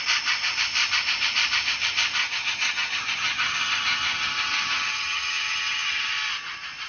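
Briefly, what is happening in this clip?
Model trains running on a layout's track: a steady, rapid clicking of wheels over the rails.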